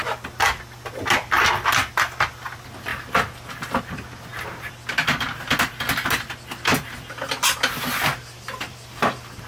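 Irregular clicks, knocks and scrapes of a window air conditioner's mounting frame being handled and fitted into a window sash until it sits in place.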